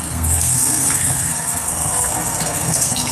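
Ginger and green-chilli paste sizzling steadily in hot cooking oil in a stainless steel kadai.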